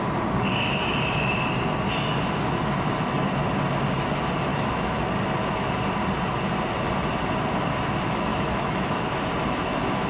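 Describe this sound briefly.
Model freight train rolling past on layout track: a steady running hum of wheels on rail with a few steady tones.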